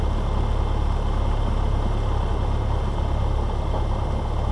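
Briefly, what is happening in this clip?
Cessna 172's piston engine running steadily at idle, propeller turning, as the plane taxis.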